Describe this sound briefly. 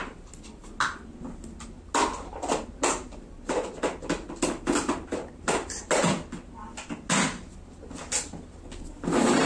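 Knife cutting up vegetables held in the hand.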